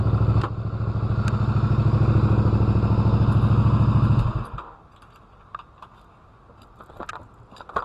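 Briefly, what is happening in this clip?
Honda VT250 Spada's V-twin engine slowing with a few pitch changes.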